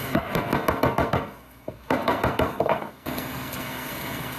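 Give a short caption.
Claw hammer tapping on a pine joint to seat two curved segments together. There are a few separate knocks.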